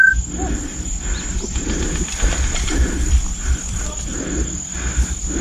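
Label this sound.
footsteps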